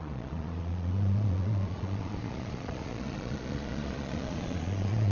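Street traffic noise, with a low engine hum that swells twice as vehicles pass, about half a second in and again near the end.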